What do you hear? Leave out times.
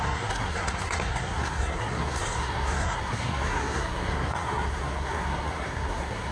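Steady low background rumble.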